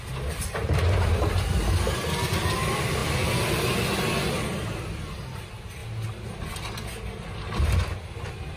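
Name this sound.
garbage truck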